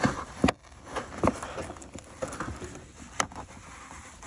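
Hands working the carpeted boot trim lining of a VW Golf 4 loose from its clips: irregular sharp knocks and clicks, several in the first second and a half and one more past three seconds, with rubbing of the carpet.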